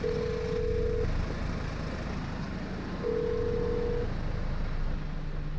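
Telephone ringback tone on a radio call-in broadcast: two steady one-second beeps, three seconds apart, as the show's call to a listener rings out. A low steady rumble runs underneath.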